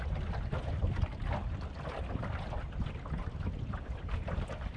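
Wind buffeting the microphone in an open fishing boat, a steady low rumble, with irregular water lapping against the hull.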